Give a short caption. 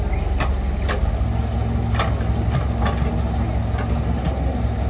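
Caterpillar mini excavator's diesel engine running steadily while its hydraulics dig soil.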